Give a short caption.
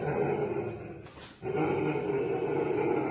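German Shepherd growling.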